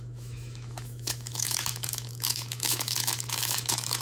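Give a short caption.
Foil trading-card pack wrapper being torn open and crinkled.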